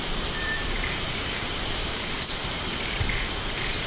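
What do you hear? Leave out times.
Forest ambience: a steady high insect drone.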